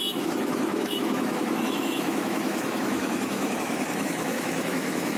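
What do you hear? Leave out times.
Street traffic: vehicle and motorcycle engines running steadily.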